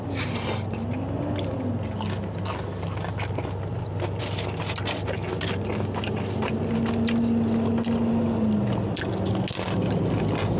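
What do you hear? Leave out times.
A person chewing food close to the microphone, with soft wet chewing and scattered crisp crunches.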